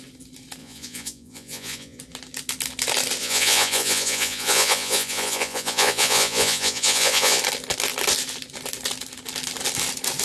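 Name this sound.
plastic bag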